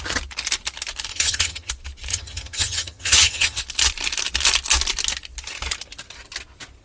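Foil wrapper of a Finding Unicorn Marvel trading card pack being torn open and crinkled by hand: a rapid run of crackles and rips, loudest about three and four and a half seconds in, dying away near the end.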